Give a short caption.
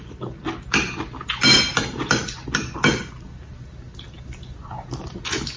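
Metal spoon and fork clinking and scraping against a ceramic plate in scattered sharp clicks, with quiet chewing between them.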